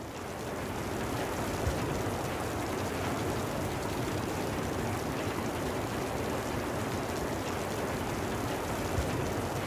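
A steady rushing noise like rain or running water, fading in over the first second.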